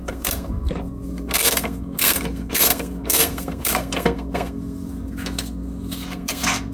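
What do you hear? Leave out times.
Socket ratchet clicking in quick runs as a 10 mm bolt is backed out.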